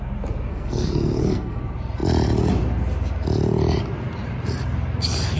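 Tigers with cubs calling: three short, low, throaty calls a little over a second apart.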